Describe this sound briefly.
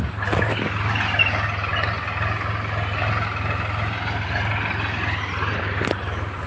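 Diesel tractor engine running steadily while it pulls a tiller through loose soil.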